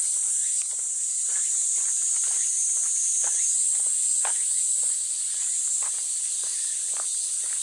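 Loud, steady, high-pitched chorus of cicadas in summer heat. Footsteps at a walking pace, roughly two a second, sound faintly beneath it.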